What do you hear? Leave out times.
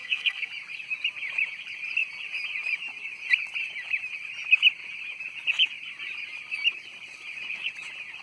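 A flock of young domestic turkeys calling nonstop: many overlapping high-pitched peeps and chirps, with a few louder calls standing out now and then.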